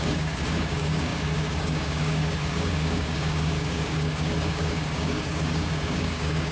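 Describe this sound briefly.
Race car engine idling steadily.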